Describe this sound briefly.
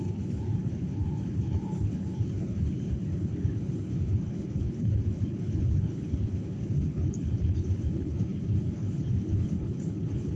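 Jet airliner cabin noise in flight during the climb: a steady low rumble of engines and airflow.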